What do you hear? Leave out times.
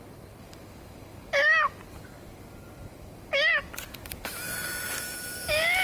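Tabby cat meowing repeatedly.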